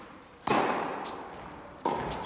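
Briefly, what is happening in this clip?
Tennis balls struck by rackets in a rally.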